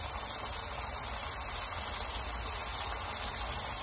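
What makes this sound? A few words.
frying fish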